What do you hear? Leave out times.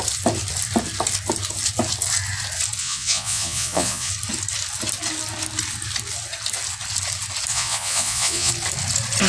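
Soaked urad dal being ground without water in a hand-turned granite aattukal: the stone pestle crunches and scrapes the lentils against the stone base, giving a gritty rasping sound.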